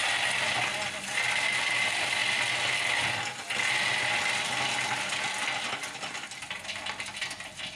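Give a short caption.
Tipper truck dumping a load of gravel: crushed stone sliding and rattling out of the tilted bed onto the road in a steady continuous pour, with a thin steady whine beneath it.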